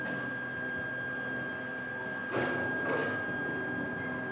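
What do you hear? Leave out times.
Factory machinery running with a steady high whine over a constant hum, broken by four sharp knocks.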